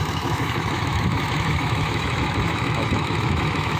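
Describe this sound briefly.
Small engine of a portable rice threshing machine running steadily.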